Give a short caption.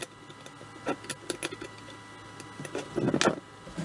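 Steel tubing and a clamp being handled on a wooden workbench with gloved hands: scattered light metal clicks and clinks.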